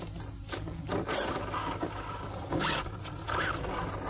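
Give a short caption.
Electric RC drag trucks' brushless motors whirring in short throttle bursts as the trucks drive off on asphalt. There are four bursts.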